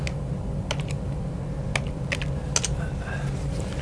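Typing on a computer keyboard: about a dozen irregular key clicks as a Bible verse reference is entered into a search box, over a faint steady hum.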